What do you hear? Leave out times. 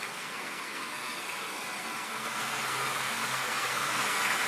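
Model train running on the layout's track: a steady rolling rattle and hiss of wheels and small electric motor.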